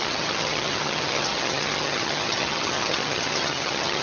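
Heavy rain falling onto floodwater running down a street: an even hiss with scattered sharper splashes of single drops.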